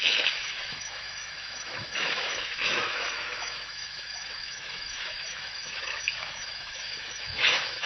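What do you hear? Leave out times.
Night insects calling in a steady high drone, with a few short noisy bursts on top.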